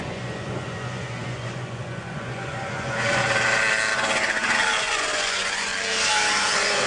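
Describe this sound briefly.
Sport motorcycles going past at speed through a bend.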